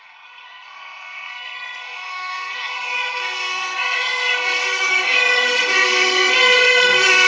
Sound effects > Vehicles
Multiple firetrucks were rushing to a vehicle that was emitting smoke inside of a parking garage. I recorded two trucks passing right in front of me while I was standing at an intersection. You can hear that the first truck has a slower siren than the second one. A few things surprised me about this recording: 1. The iPhone's Voice Memo app clearly has a really solid limiter built in, that kept the very loud siren sound from clipping. 2. Perhaps less surprising, but not a lot of bass of the passing trucks and cars was captured. So I got the idea, why not isolate the sirens even more?